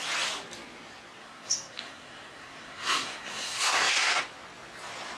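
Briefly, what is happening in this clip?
Rustling of a stiff satin dress as its full skirt is swished and lifted, in several short swishes.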